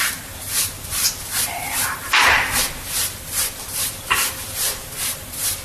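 Soapy, lathered hands rubbing together in a surgical hand scrub, a wet swishing stroke about twice a second, with one louder sudden wet sound about two seconds in. A faint steady hum runs underneath.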